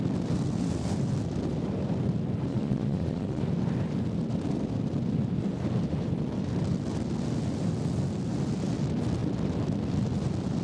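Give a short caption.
Steady wind rumble on the microphone of a camera carried down a ski slope, mixed with the hiss of sliding over packed snow.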